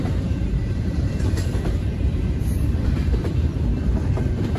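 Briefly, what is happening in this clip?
Double-stack intermodal freight cars rolling past at a grade crossing: a steady, loud rumble of steel wheels on rail, with the clickety-clack of wheels over the rail joints.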